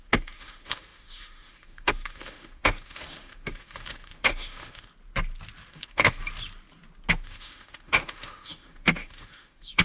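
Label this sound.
pickaxe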